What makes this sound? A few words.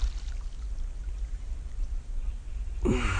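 sigh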